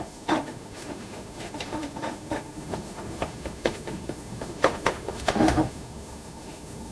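Knife cutting through a tray of baked roqaq, the crisp top of the layered pastry crunching and crackling in a string of small sharp crackles that stop about six seconds in.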